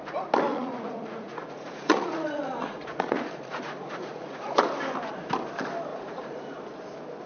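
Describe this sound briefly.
Tennis rally on a clay court.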